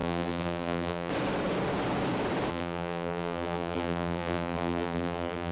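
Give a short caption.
RAF Sea King helicopter hovering close overhead.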